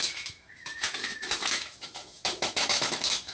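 Paper sachet of vanilla flan powder rustling and crinkling as it is opened and shaken out over an aluminium saucepan, with a string of short, irregular clicks and taps.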